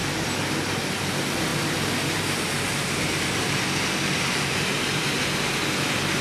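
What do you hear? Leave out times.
Steady running noise of PCB recycling plant machinery, centrifugal blowers and electric motors moving air through large ducts: a constant rushing with a low, even hum.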